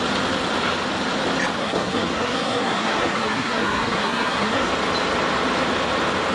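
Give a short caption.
Heavy construction machinery engine running steadily while a toothed steel pile casing is drilled into the ground.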